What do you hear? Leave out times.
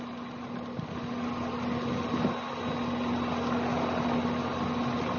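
Helicopter engine and rotor noise heard inside the cabin at the open side door.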